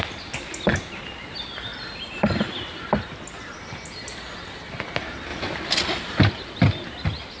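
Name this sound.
stones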